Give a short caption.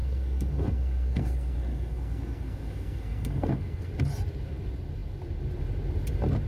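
Car driving on a rain-soaked road, heard from inside the cabin: a steady low rumble of engine and tyres on wet asphalt, with irregular sharp ticks of rain on the windscreen.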